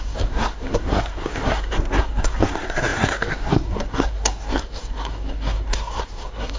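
Hard frozen buckwheat ice being bitten and chewed: dense, irregular crunching and crackling of icy chunks in the mouth.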